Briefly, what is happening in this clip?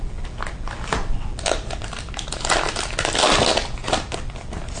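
Crinkling of a basketball card pack's wrapper being handled, in scattered bursts.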